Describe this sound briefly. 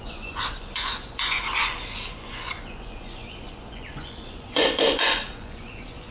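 Electric hand mixer beating egg and hazelnut spread in a stainless steel bowl.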